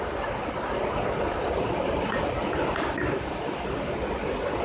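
A few light clinks of hard makeup tools and containers as golden eyeshadow is taken from a palette into a powder mix: two small ones a little after two seconds in, then a louder one just after three, over a faint steady hiss.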